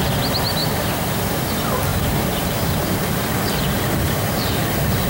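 Small birds chirping in short, scattered calls over a steady low rumble, with a quick run of four chirps about half a second in.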